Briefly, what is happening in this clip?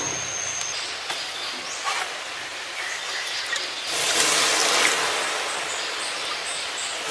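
Outdoor forest ambience.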